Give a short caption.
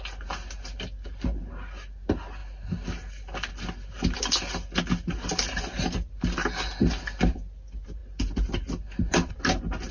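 Homemade white glue and borax slime being kneaded and squeezed by hand as water is worked into it, giving irregular wet clicks and pops with a couple of brief pauses.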